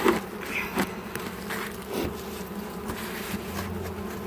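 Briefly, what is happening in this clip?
Honeybees buzzing from an open hive, a steady low hum from the colony on the frame top bars.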